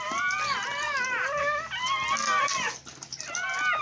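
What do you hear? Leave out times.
Newborn Siberian husky puppies crying: many short, high-pitched whimpering squeals that rise and fall, several overlapping at once, over a faint steady low hum.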